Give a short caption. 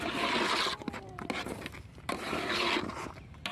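Metal ladle scraping against the sides and bottom of an aluminium pot while stirring a thick white batter, in several long strokes with a few sharp knocks.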